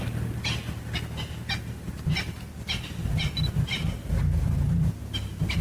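Lion cubs play-wrestling in dry grass, with low, broken growling from about halfway in and a scattering of short, high chirps throughout.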